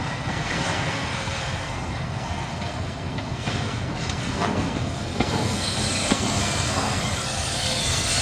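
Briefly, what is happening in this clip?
Empty container flatcars rolling slowly past behind a TGM6D diesel-hydraulic shunting locomotive.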